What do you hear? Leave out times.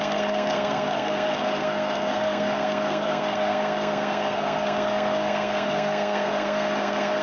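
Electric mixer grinder running loud and steady, blending egg, garlic, mint and oil into mayonnaise.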